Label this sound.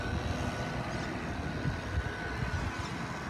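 vehicle engine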